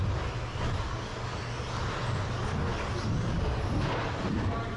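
Radio-controlled stadium trucks racing on an indoor carpet track: a steady mix of motor whine rising and falling with the throttle, and tyres and chassis on the carpet and jumps, with a sharp knock about three and a half seconds in.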